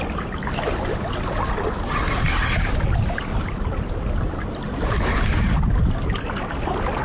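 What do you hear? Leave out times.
River water flowing, with gusts of wind buffeting the microphone.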